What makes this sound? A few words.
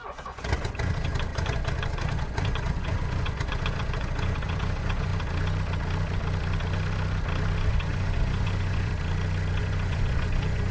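diesel engine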